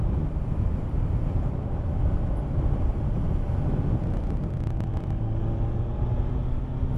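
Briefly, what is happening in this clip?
Motorcycle engine running at road speed under a steady rush of wind noise.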